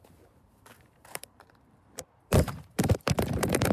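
Handling noise on the recording phone's microphone. A few faint clicks come first, then about two and a half seconds in a loud, dense run of knocks and crackling rubbing as the phone is covered or moved.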